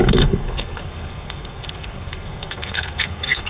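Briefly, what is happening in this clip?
Small one-handed bar clamps being picked up and handled.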